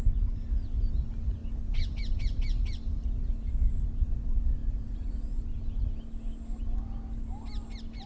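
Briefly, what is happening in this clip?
Wild birds calling over a low rumble and a steady low hum.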